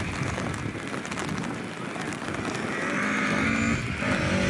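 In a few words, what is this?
race car engine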